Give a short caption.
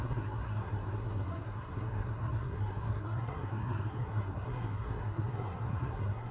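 Steady low rumble of wind and road noise on a bicycle-mounted GoPro while riding.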